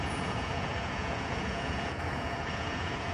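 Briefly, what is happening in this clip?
A steady, loud rumble of a passing vehicle or vehicles, with a low engine-like hum that shifts slowly in pitch.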